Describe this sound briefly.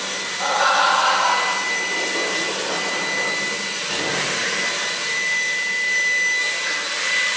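The eight small 0720 rotor motors of a Walkera QR Spacewalker micro octocopter whining in flight, with a steady high tone.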